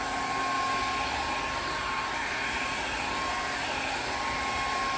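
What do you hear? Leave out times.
Hand-held hair dryer running steadily on its high setting: a rush of air with a steady high whine from the motor.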